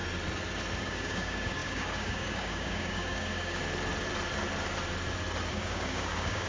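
Bandit SG-75 stump grinder running steadily under load, its spinning cutter wheel grinding into a rotten stump. A steady high whine rides over the engine drone and fades out near the end.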